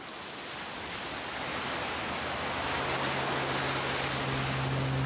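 Sea waves washing in, the surf growing steadily louder with a wave breaking about halfway through. A low, steady held tone with overtones comes in partway and holds.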